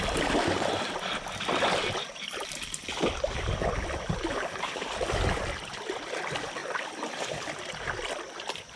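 Creek water splashing and sloshing as a hooked brown trout is fought close in on a spinning rod, with a stream of short splashes and low rumbles through the first half that ease off later.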